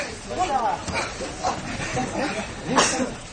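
Voices and shouts echoing around a judo hall, with a few sharp slaps and thuds of bare feet and bodies on the tatami during standing randori; the loudest slap comes a little over two and a half seconds in.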